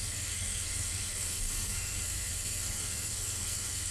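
Steady mechanical buzz with a high hiss from a machine running in the workshop: the carburettor cleaner working through its cleaning cycle. No distinct clicks or knocks stand out.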